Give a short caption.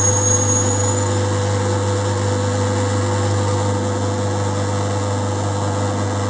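Boxford lathe running steadily with its four-jaw chuck spinning a brass bar as the bush is reamed and turned, a constant machine hum.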